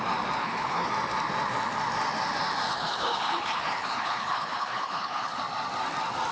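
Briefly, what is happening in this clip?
Steady din of a crowded exhibition hall, many voices mixed with model trains running on the layout.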